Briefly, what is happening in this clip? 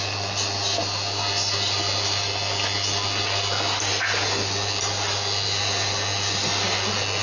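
Homemade punched card reader's electrics giving a steady mains hum and buzz.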